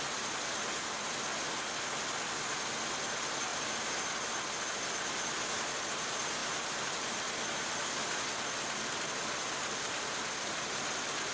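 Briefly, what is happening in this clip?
Burmeister & Wain seven-cylinder two-stroke marine diesel engine running at steady speed, heard close to its valve gear: a loud, even mechanical din with a thin high whine over it.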